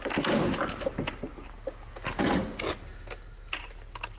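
Scattered light clicks and knocks, busiest in the first second and thinning out later, with a short rustling noise about two and a half seconds in: parts and tools being handled on a stripped-down diesel engine block.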